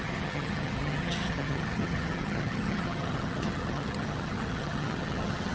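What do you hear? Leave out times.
Steady low rumble of wind on the microphone and road noise, heard from a moving bicycle, with a few faint ticks.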